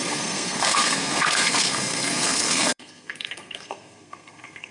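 Water splashing around a cat swimming in a pool, with a few louder splashes over a steady hiss. About three seconds in it cuts off abruptly to the quieter trickling and dripping of a pet drinking fountain over a faint steady hum.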